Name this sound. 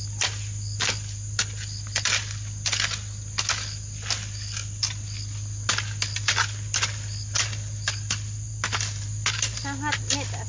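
knocks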